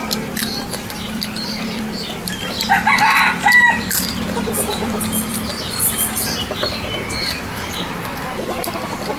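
A chicken calls once, about three seconds in, over faint crunching and chewing clicks as crispy shrimp is eaten close by.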